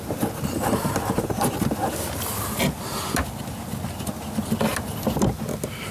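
Scattered light clicks and knocks from hands fitting a rubber bushing and fitting into the hole in a plastic pond skimmer wall, a few sharper knocks about two and a half and five seconds in.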